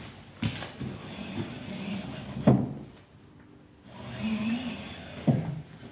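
A few knocks and clunks from the fittings inside a horse trailer's saddle locker being handled, with the saddle rack moved on its mount. The loudest clunk comes near the middle and rings briefly.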